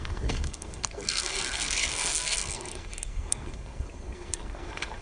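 A hooked asp splashing at the water's surface while being reeled in on a spinning rod: one burst of splashing lasting about a second and a half, starting a little over half a second in, with a few small clicks around it.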